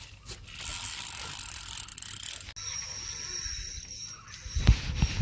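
Spinning reel ratcheting, its drag or handle clicking, as a hooked carp is played on a bent rod. A few dull thumps near the end.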